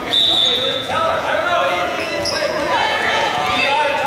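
A volleyball bouncing on the hardwood gym floor, with players' and spectators' voices echoing in the hall. A short, steady high-pitched tone sounds about a third of a second in.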